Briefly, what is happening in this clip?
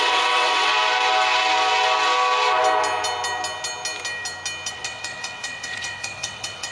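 CN diesel freight locomotives' multi-chime air horns blowing long blasts over the rumble of a freight train's cars rolling past on the rails.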